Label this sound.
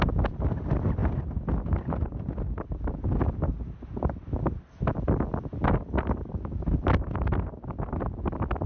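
wind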